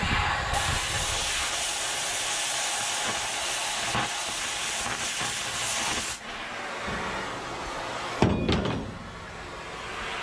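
Oxy-acetylene cutting torch hissing steadily as it cuts through the steel of a dump-truck bed. The hiss drops off about six seconds in, and a single sharp knock comes a couple of seconds later.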